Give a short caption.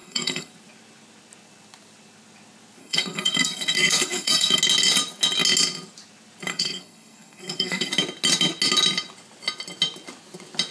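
Ceramic teapot lid clinking and rattling inside a small ceramic teapot as a cat paws at it, trying to hook it out.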